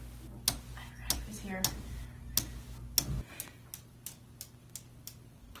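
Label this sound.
clock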